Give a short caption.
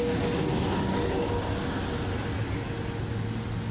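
A train passing along the station tracks.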